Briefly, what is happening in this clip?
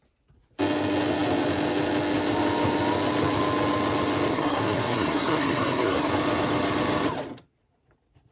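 Sewing machine running at a steady speed, stitching a straight seam through cushion cover fabric.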